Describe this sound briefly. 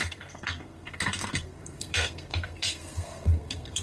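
Close-up eating of babylon sea snails in sauce: shells and cutlery clicking and clinking against a glass dish, mixed with wet sucking and slurping.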